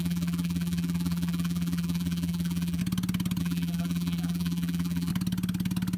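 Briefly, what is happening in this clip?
Datsun Go Plus's 1.2-litre three-cylinder petrol engine idling steadily, running now that its no-start fault has been fixed.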